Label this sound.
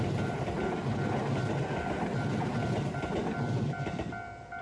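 train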